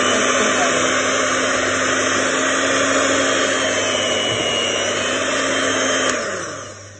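Electric hand mixer running steadily with its beaters whisking chocolate cake batter, then switched off near the end, its whine falling as the motor spins down.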